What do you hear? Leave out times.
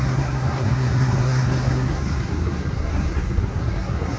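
Florida East Coast freight train's cars rolling past a grade crossing: a steady low rumble.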